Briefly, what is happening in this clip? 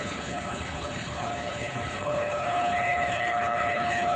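Outdoor tornado warning sirens sounding: several steady held tones together, swelling and easing slowly in loudness, over a low rushing noise.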